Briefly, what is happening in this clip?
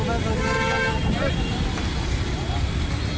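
Busy street traffic: motor scooters, auto-rickshaws and cars running past, with short horn toots now and then and people's voices mixed in.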